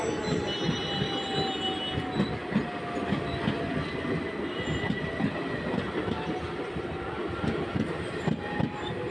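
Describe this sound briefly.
Indian Railways ICF passenger coaches running past close by, a steady loud rumble and clatter of wheels over rail joints.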